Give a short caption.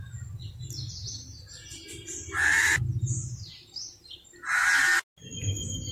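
Outdoor birds calling intermittently.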